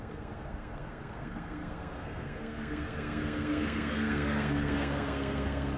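A motor vehicle passing close by, its engine and tyre noise swelling to a peak a little past the middle and then easing off, over a steady hum of traffic.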